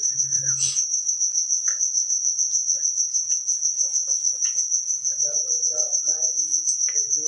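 Steady high-pitched insect trill, pulsing rapidly without a break.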